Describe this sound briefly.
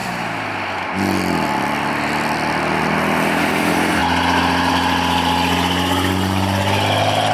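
Several performance cars accelerating away one after another, their engines revving and rising and falling in pitch as they pass.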